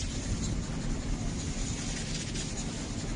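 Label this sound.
hand on glass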